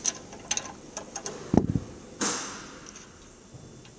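Steel wrench and nut on a bolt under a Pilates reformer carriage: a quick run of small metallic clicks as the wrench is worked on the nut, then a low thump a little under two seconds in and a short scrape, with a few faint ticks near the end.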